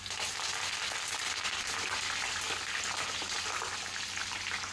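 Fresh curry leaves, roasted chana dal and raisins deep-frying in hot oil: a dense, crackling sizzle that starts just after the beginning and eases a little toward the end.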